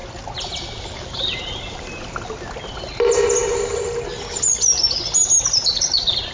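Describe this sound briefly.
Songbirds singing outdoors: short high chirps and whistled notes.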